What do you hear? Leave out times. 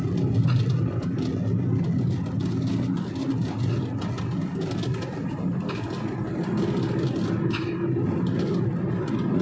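A motor vehicle running on the road.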